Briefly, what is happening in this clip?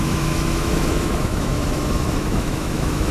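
Triumph Thruxton RS motorcycle engine running on the move, mixed with wind and road noise. The engine note rises and falls with the throttle.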